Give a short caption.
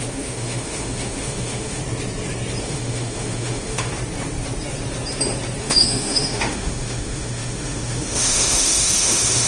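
Automatic maxi roll paper band saw cutting machine running with a steady hum and a few clicks.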